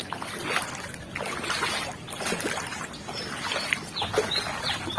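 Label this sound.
footsteps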